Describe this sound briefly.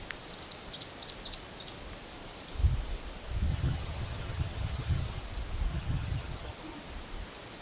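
Small birds chirping: short high chirps scattered through.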